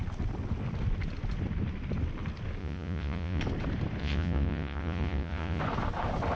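Wind buffeting the microphone of an action camera on a mountain bike descending fast, with the rattle and knocks of the bike and tyres over stones and leaf litter. The rough noise grows brighter near the end.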